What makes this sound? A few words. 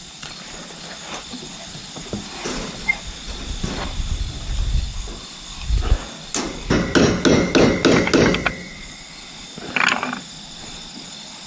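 ratchet wrench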